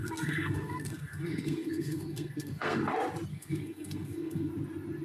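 A cheese-topped bread slice set down on a flat tawa pan, with a short scuff about three seconds in, over a faint steady low hum.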